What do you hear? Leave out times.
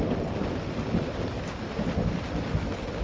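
A long roll of thunder over steady rain.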